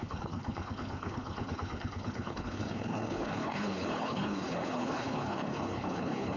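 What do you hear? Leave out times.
ATV engine idling during its cold-start warm-up, still wanting a little choke.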